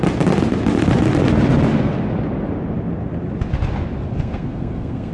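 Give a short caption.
Daylight aerial fireworks.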